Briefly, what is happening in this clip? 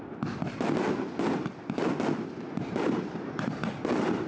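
Aerial fireworks shells bursting one after another: a rapid, overlapping string of sharp bangs.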